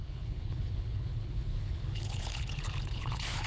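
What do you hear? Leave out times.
Liquid pouring and splashing into a glass.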